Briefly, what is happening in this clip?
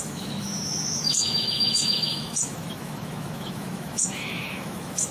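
Birdsong that repeats as a loop.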